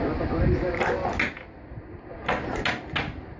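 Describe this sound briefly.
Young children's voices, not forming clear words.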